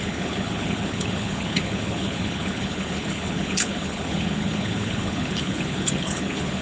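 Steady hum inside a parked car's cabin from its idling engine and air conditioning, with a few sharp clicks and rustles from eating out of a paper food box, the loudest click about three and a half seconds in.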